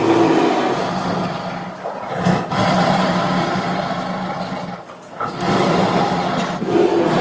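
Loud, drawn-out animal growling in three long stretches, with short breaks a little after two seconds and around five seconds.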